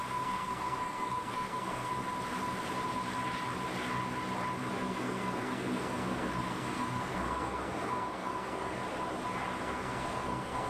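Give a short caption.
Four Allison 501 turboprop engines of the Aero Spacelines Super Guppy Turbine running on the ground: a steady high turbine whine over a propeller drone.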